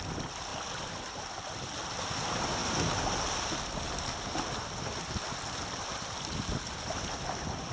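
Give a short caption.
Taipan sport catamaran sailing at around nine knots: water rushing and hissing along the hull with spray, and wind buffeting the microphone.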